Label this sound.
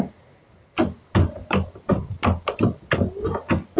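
slime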